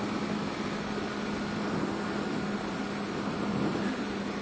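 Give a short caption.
Honda CB650F's inline-four engine running at a steady cruising speed, an even hum with no change in pitch, under a constant wash of wind and road noise.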